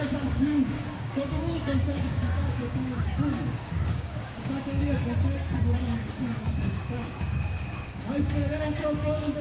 Av. Paulista - Bela Vista, São Paulo - SP, 01310-200, Brazil - 15M - Manifestação Pela Educação Pública - Livros Sim, Armas Não
Gravação da Manifestação 15M - Contra Cortes na Educação Pública Brasileira e contra a Reforma da Previdência. Gravação do orador dizendo Livros Sim Armas Não. Gravado com Zoom H4n - Mics internos - 120°
Reconding of 15M Public act against expense cut in education proposed by Jair Bolsonaro and against the Social Security Reform presented by Paulo Guedes. Recording of orator singing Yes Books, No Guns. Recorded on Zoom H4n - Internal Mics - 120º
15 May 2019